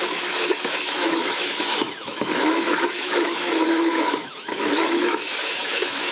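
Stick blender running in a stainless steel pot of soap batter, mixing the white topping base. Its motor sound dips briefly twice, about two and four and a half seconds in.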